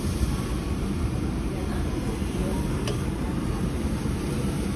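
Steady low rumbling background noise of a yakiniku restaurant, with one sharp click about two and a half seconds in.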